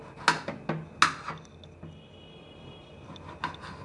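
Kitchen knife slicing through a peeled bottle gourd and knocking against the plate beneath: two sharp knocks in the first second and a half, then a few lighter taps near the end.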